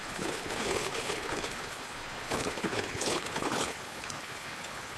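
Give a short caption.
Wood campfire crackling over a steady hiss.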